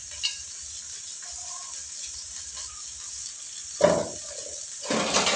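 Oil sizzling steadily in a wok on a gas stove as food fries, with two louder scrapes of a metal spatula stirring in the pan about three and a half and five seconds in.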